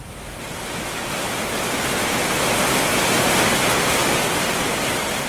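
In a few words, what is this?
rain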